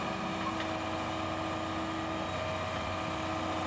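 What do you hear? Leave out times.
John Deere 772GP motor grader's diesel engine running.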